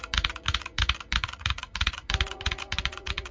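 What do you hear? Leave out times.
Rapid typing on a Redragon Deimos K599 65% mechanical keyboard: a quick run of sharp key clacks from Outemu switches in hot-swap sockets, mounted on a steel plate with no case or plate foam.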